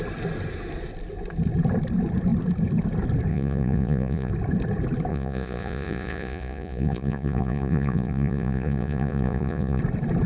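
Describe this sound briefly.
Scuba diver breathing through a regulator underwater.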